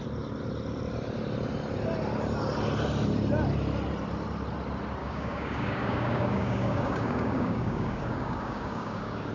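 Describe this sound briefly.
Outdoor urban street noise: motor traffic rumbling, swelling and easing several times, with voices heard now and then.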